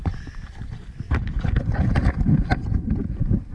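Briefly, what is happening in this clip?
Water splashing and knocking against a jet ski's hull as a person climbs aboard and settles onto the seat: many irregular thuds and knocks over a low sloshing rumble.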